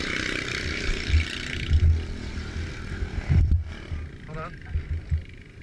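Small single-cylinder engine of a racing lawn mower running rough and uneven while its carburettor is being adjusted, with irregular low thumps. A sharp knock comes about three and a half seconds in, and the engine sound drops away over the last two seconds.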